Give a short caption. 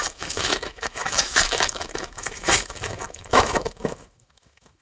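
Foil wrapper of a Bowman Jumbo baseball card pack being torn open and crinkled by hand.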